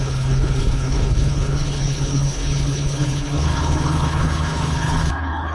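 RC airboat's propeller motor running steadily under way, a hum with a thin whine and a hiss over it. The tone shifts lower about three and a half seconds in, and the hiss cuts off suddenly near the end, leaving a muffled hum.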